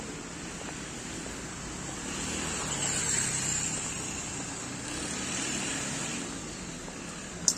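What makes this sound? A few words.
road traffic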